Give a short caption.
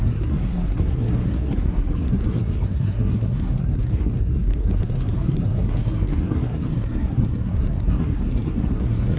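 Honda ADV160 scooter on the move: its single-cylinder engine running steadily under a continuous low rumble.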